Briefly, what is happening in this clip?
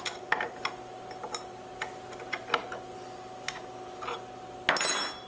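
Small metal clicks and taps as the bit and collet nut of a CNC router's spindle are handled by hand during a tool change, over a faint steady hum.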